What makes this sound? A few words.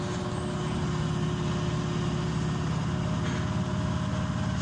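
train motor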